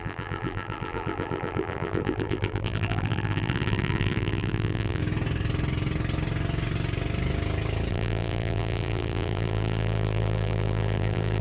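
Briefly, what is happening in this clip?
Engine of a motorised outrigger fishing boat under way.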